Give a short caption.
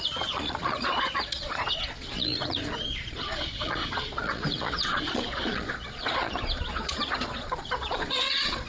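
A flock of native chickens clucking continuously while they peck scattered feed off a concrete floor.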